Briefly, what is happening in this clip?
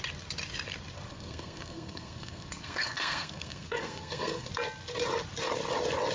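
Spice paste frying in oil in an aluminium pot.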